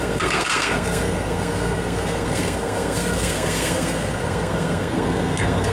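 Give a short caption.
Stainless-steel toilet in an M7 railcar restroom flushing.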